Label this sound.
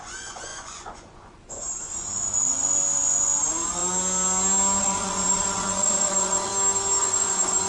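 propeller motor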